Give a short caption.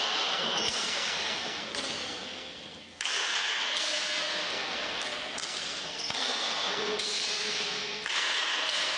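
Basque pelota paleta rally: the ball cracks again and again off the wooden paletas and the fronton walls, each hit ringing on in the hall.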